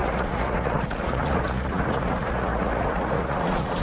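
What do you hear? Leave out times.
Canyon Lux mountain bike ridden over a loose, stony gravel track: a steady crunching and rattling of tyres on stones, with many small knocks from the bike, mixed with wind noise on the microphone.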